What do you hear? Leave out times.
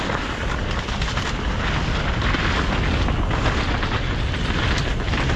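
Wind buffeting an action camera's microphone during a fast downhill mountain bike descent, with tyres running over the dirt trail and the bike rattling over bumps.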